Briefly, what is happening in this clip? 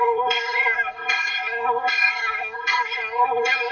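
Bronze church bells swung by hand with a rope, the clapper striking over and over.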